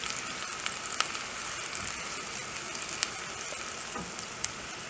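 Diced onion and garlic sizzling steadily in melted butter in a nonstick frying pan over low heat, with a few light clicks of a spatula against the pan as it is stirred.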